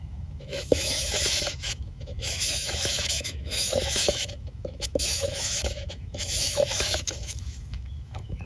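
Wooden stir stick scraping around the inside of a plastic mixing cup, stirring a batch of epoxy resin and hardener together, in about five strokes from a second or so in.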